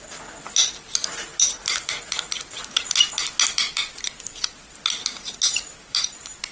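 Metal teaspoon clinking and scraping against a small glass dish while scooping mustard into a glass bowl, in a series of irregular short clinks and taps.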